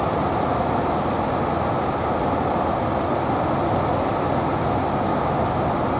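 Steady, even background noise with no distinct events, mostly low and mid in pitch.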